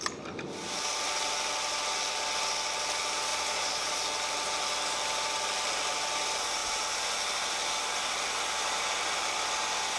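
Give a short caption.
Treadle hammer blows on a handled top tool held against a mokume gane billet on the anvil.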